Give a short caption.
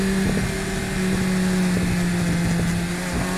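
Inline-four 1000 cc sport bike engine heard up close while riding, its note rising and falling with throttle and gear changes.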